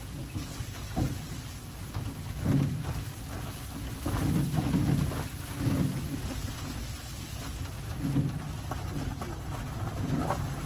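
Wheeled dog-sled cart rolling fast over a wet gravel trail behind a husky team: a steady rumble and crunch from the wheels, with irregular jolts and knocks as the cart bumps along.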